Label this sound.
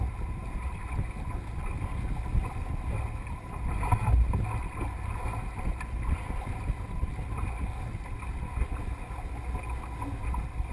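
sailboat wind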